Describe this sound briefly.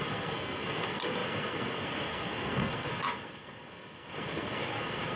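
A few short metallic clicks and knocks as a CDI distributor is worked by hand into its seat on a four-cylinder engine, over a steady background hiss.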